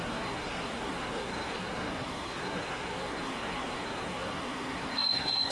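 Steady background hiss, then near the end an interval timer sounds a few short, high beeps marking the end of the exercise interval.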